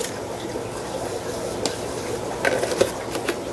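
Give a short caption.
Plastic lids being pressed and snapped onto plastic food containers: scattered sharp plastic clicks and crackles over a steady background hiss.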